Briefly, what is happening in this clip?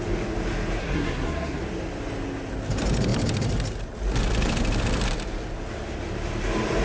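Car pulling away from standstill and accelerating through the gears, heard from inside the cabin.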